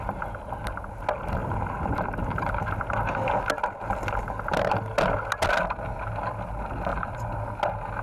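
Mountain bike riding down a dirt forest trail, picked up by a camera mounted on the bike or rider: a steady rushing of tyres and air with sharp rattling knocks over bumps, a burst of them about four and a half seconds in.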